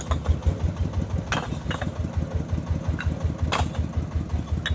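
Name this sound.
bricks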